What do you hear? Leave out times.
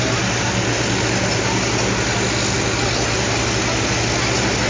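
Caterpillar crawler bulldozer's diesel engine running steadily at a constant pitch as the dozer pushes soil.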